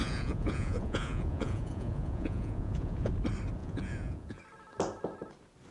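A man coughing repeatedly in short fits over the steady rumble of a moving van. The rumble stops about four seconds in, and a brief knock follows in a quieter room.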